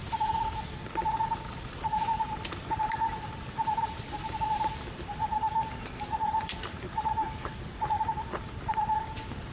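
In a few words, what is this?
bird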